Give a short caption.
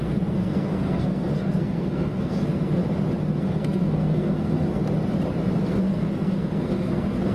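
Steady cabin noise inside a Boeing 737-800 on the ground after landing: its CFM56-7 engines running at low thrust with a low hum and rumble. A few faint ticks come through now and then.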